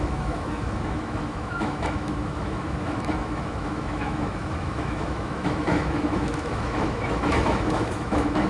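Meitetsu electric train running, heard from inside the driver's cab: a steady rumble with scattered sharp clicks of the wheels over rail joints and points, at uneven gaps.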